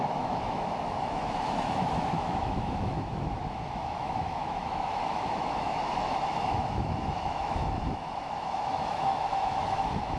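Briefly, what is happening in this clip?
Freight train hauled by the JR Freight EF81-303 electric locomotive passing through a station at speed.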